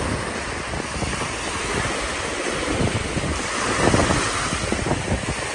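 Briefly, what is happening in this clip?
Small surf waves breaking and washing up the sand at the shoreline, with wind buffeting the microphone in gusts.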